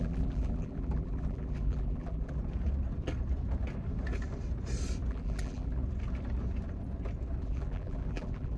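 A person quietly chewing a fried chicken tender, with faint mouth clicks, over a steady low rumble in a car's cabin.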